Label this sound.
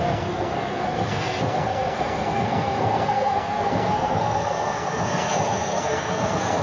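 electric train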